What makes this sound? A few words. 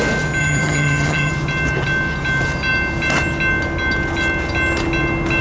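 freight train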